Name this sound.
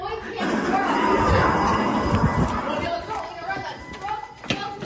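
voices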